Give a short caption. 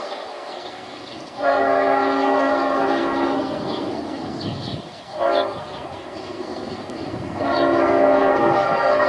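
Five-chime Leslie RS-5T air horn on the lead locomotive, blowing about nine blasts in the long-long-short-long grade-crossing pattern as the train approaches. Under the horn, the rumble of the approaching train slowly grows louder.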